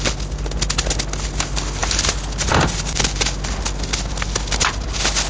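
Overgrown grass and runners being torn up and scraped away: irregular rustling and crackling, with two sharper knocks about two and a half and four and a half seconds in, over a low steady hum.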